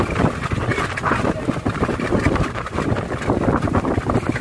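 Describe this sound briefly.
Wind buffeting the microphone, with a continuous wash of sea water against a small wooden boat's hull.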